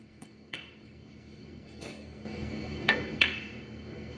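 Snooker balls clicking: two sharp clicks about a third of a second apart, a little past the middle, with a few fainter clicks earlier, over a quiet arena background.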